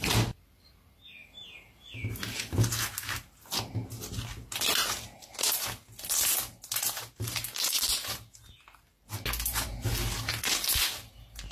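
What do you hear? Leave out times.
Thick metallic glitter slime being pressed and squished by hand on a tabletop: irregular wet crackling, with several sharp pops.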